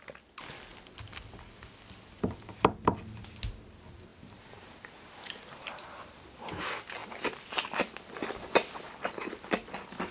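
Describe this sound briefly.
Close-miked eating: chewing mouthfuls of pork kimchi stew with many small wet mouth clicks, and spoonfuls of broth taken from a wooden spoon.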